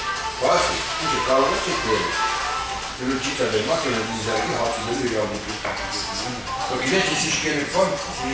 Gyumri, Arménie - Bakery pastry
Into a sad bakery pastry, an old client is discussing with the old baker. It's the local market day. The baker looks so sad that Droopy character is a joker beside to this old man.
9 September 2018, 09:30